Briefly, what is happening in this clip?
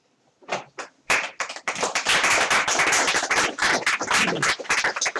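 Audience applauding.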